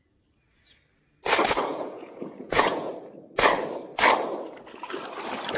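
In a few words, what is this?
shotgun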